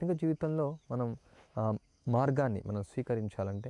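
A man talking steadily in Telugu, with a constant faint high-pitched trill underneath.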